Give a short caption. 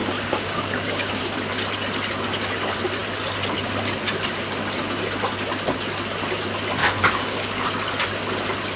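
Aquarium water circulating with a steady trickling hiss and a low steady hum, typical of a tank's filter or pump running, with a few short clicks now and then.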